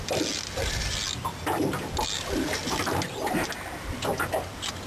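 Fishing reel being worked against a heavy fish on a hard-bent rod: irregular mechanical clicks and creaks from the reel and rod under load.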